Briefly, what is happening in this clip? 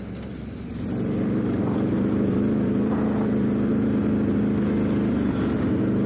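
Motorcycle engine running under way at a steady note.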